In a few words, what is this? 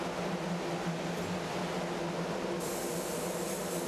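spray gun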